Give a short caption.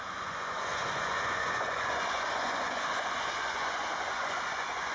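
Five coupled NS Plan V electric multiple units passing at speed, a steady rushing rumble of wheels on the rails.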